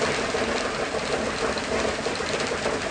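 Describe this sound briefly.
Shvetsov ASh-82T fourteen-cylinder radial engine of an Ilyushin Il-14T running steadily at idle.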